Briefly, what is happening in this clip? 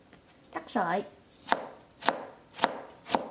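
Chef's knife cutting a green apple into thin strips on a plastic cutting board.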